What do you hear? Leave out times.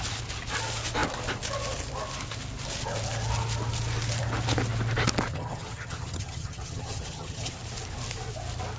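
German Shepherds and the person filming moving through dry leaves and pine straw, with steady crunching and crackling underfoot.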